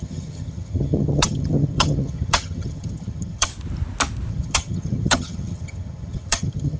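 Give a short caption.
Wood campfire crackling.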